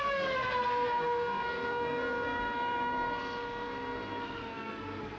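A police siren mounted on a light aircraft gives one long wail: its pitch slides down a little in the first second, then holds and slowly sinks as the sound fades toward the end.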